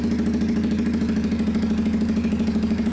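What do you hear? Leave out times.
2005 Honda Shadow Spirit 750's V-twin running cold without choke just after start-up, loud and pulsing through Vance & Hines Straightshots pipes with no baffles.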